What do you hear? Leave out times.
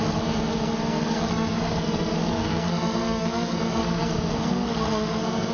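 Multirotor drone's motors and propellers buzzing steadily, heard from the camera on board, with brief dips in pitch a few times.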